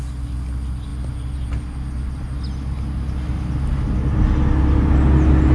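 A road vehicle's engine, a steady low hum that grows louder from about halfway in as the vehicle draws near.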